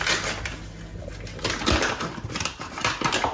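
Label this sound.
flour pouring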